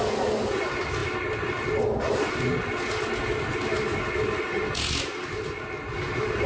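Electric motors of a radio-controlled Huina excavator whining steadily as the boom and bucket move, with a short hissing scrape about five seconds in as the bucket digs into sand.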